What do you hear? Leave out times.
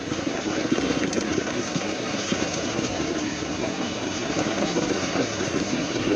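Dirt bike engine on the trail, revving up and backing off in repeated bursts as the throttle is opened and closed.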